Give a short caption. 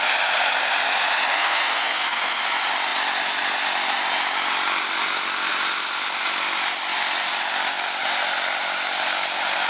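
JetCat PHT2 model turbine of a scale Alouette II radio-controlled helicopter running steadily at flying power while the model hovers. The sound is a jet whine with a constant high whistle over rushing exhaust and rotor noise, and some of its tones drift slightly up and down as the model moves.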